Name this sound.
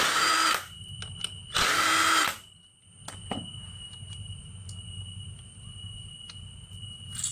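power tool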